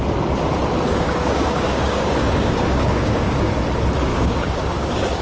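Small sea waves washing against the rocks of a stone jetty, a steady rushing wash with no distinct breaks.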